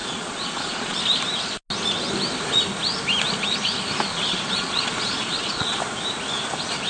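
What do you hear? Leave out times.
Many small birds chirping and twittering over a steady outdoor background hiss.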